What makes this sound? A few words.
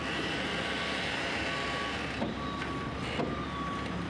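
reversing alarm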